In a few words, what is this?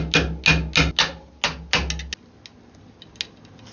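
hammer and chisel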